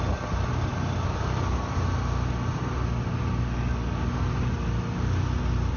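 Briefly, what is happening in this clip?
Snowmobile engine running steadily while riding along a trail.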